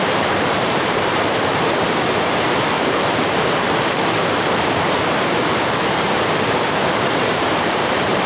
Wayaozi River, Tamsui Dist., New Taipei City - Above streams
stream, Bridge
Zoom H2n MS +XY
Tamsui District, 淡金路四段583巷16號, 16 April 2016